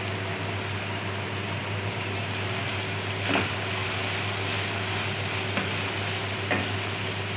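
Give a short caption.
Chopped vegetables sizzling steadily in hot oil in a non-stick wok while being stirred with a wooden spatula, which knocks against the pan a few times.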